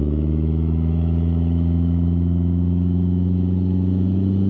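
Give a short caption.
Motorboat's outboard engine speeding up.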